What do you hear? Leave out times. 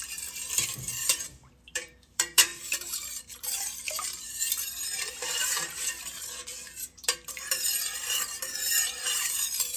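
Metal ladle stirring coconut milk in a stainless steel pot: the liquid swishes as the ladle scrapes and clinks against the sides and bottom, with a few brief breaks.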